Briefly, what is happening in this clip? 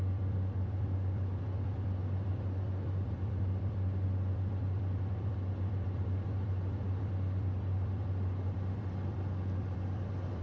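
Cessna 208 Caravan's Pratt & Whitney PT6 turboprop engine and propeller heard from inside the cockpit in flight: a steady, deep drone with a constant hiss of airflow over it.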